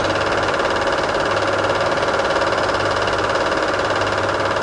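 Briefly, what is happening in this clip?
Super 8 film projector running: a steady mechanical whirr with a slowly pulsing low hum and faint ticks. The film itself has no sound track.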